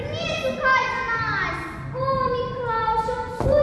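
Children's voices calling out together, with long held notes and gliding pitches; a single sharp thump near the end.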